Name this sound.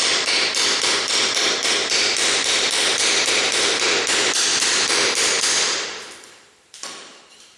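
hammer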